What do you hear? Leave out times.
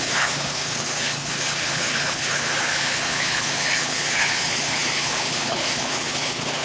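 Pressure washer running steadily, its engine humming under the hiss of the water jet blasting dirt off a bulldozer.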